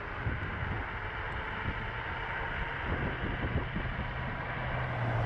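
Wind rushing over the microphone and road noise from an Apollo Ghost electric scooter riding at speed and picking up speed, from about 25 to 30 mph. A low steady hum underneath grows louder over the second half.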